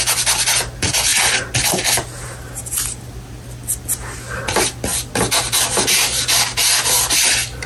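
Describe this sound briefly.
Ink blending brush rubbed and dabbed on a colouring-book page, laying tan Distress Ink along the edge: faint scattered short strokes.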